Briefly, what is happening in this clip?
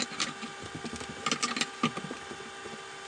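Sharp knocks on wood over a steady hum.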